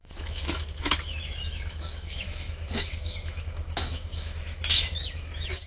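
Steel bowls and utensils clanking and clinking as fresh fish are handled in a steel bowl, a handful of sharp metal knocks, the loudest about half a second in and again near the end.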